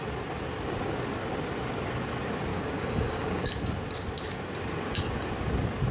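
A metal spoon clicks against a small container several times, most of them in a cluster a little past the middle, over a steady background hum like a room fan.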